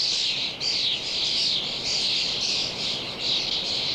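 A large flock of common starlings chattering, a dense, unbroken wash of many high overlapping calls.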